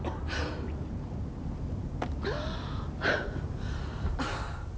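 A young woman gasping and breathing hard, about four heavy breaths, as she catches her breath bent over.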